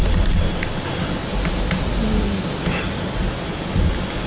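Computer keyboard typing: a quick run of key clicks at the start, then a few scattered keystrokes around two seconds in, over a low steady hum.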